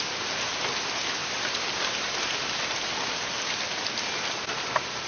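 Steady rain falling, an even hiss with no let-up, with a single short tap about five seconds in.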